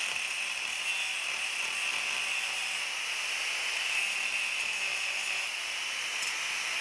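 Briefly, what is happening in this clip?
Angle grinder with a cutoff wheel cutting into a steel railroad spike, a steady high-pitched whine of the wheel on the metal.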